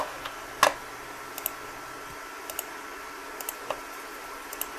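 Computer mouse clicking: two sharp clicks near the start, then a scattering of fainter clicks.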